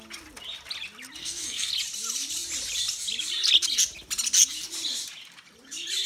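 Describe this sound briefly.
A flock of budgerigars chattering and chirping, with frequent wing flaps.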